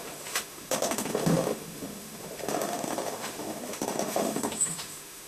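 A kitten's paws scrabbling and pattering on a wooden floor and rug as it bats a plastic ball about, with a few sharp knocks between a half and one and a half seconds in and two short bouts of scuffling after that.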